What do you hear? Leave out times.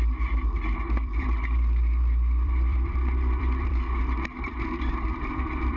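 Four-wheeler (ATV) engine running steadily as it rides along a bumpy dirt trail, with a heavy low rumble throughout.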